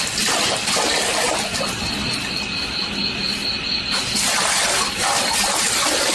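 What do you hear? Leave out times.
Water running from an outdoor standpipe tap and splashing into a metal bucket, swelling and easing unevenly, over the steady pulsing chirp of crickets.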